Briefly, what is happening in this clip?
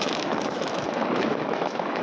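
New Year's fireworks and firecrackers going off in a dense, unbroken stream of overlapping pops and cracks.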